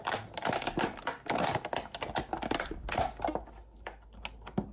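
Thin clear plastic clamshell food container crackling and clicking as it is handled and opened: a quick run of sharp crackles that thins out to a few scattered clicks after about three and a half seconds.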